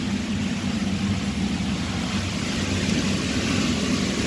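Electric air blower of an inflatable bouncy castle running steadily: a constant motor hum with rushing air.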